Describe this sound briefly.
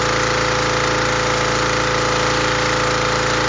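Pressure washer running at a steady, unchanging pitch, with water spray hissing from the wand.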